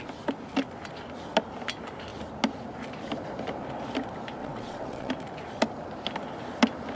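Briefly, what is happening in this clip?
Sewer inspection camera's push-rod cable being pulled back out of the line.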